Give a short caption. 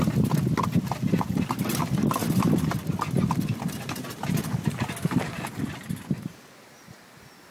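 Horse's hooves clip-clopping in a steady rhythm on a dirt road as it pulls a cart.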